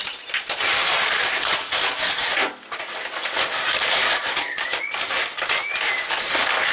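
Padded mailing envelope being handled and slit open with a knife: repeated crinkling and rustling of paper, with short tearing sounds.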